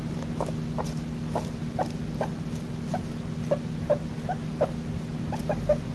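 Guinea pig making a series of short squeaks, roughly two to three a second, while it eats clover and greens, with faint clicks of chewing between them. The squeaks start just under half a second in and come closer together near the end.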